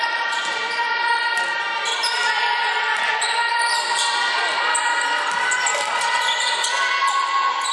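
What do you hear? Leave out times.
Basketball bouncing on a hardwood court during play, with repeated short impacts throughout, echoing in a large sports hall.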